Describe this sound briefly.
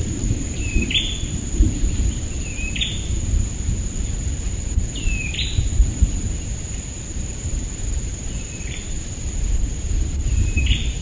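A bird calling over and over.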